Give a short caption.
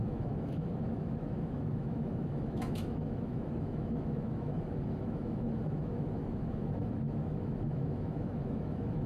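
Steady jet airliner cabin noise at cruise: the constant low rumble of the jet engines and rushing air heard from a window seat.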